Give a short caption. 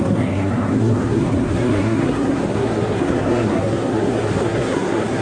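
A field of 602 crate late model dirt cars with GM 602 crate V8 engines running together around the track, a steady, continuous engine sound.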